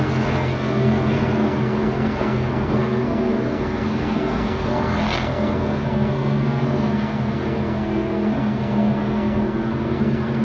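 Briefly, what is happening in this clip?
Offshore racing powerboats' engines running at speed, a steady drone of several overlapping pitches.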